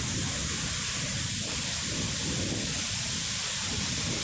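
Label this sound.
waterfall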